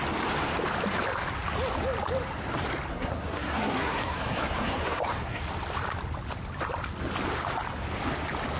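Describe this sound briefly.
Beach ambience: small waves washing onto sand under a steady low rumble of wind, with scattered faint clicks and taps.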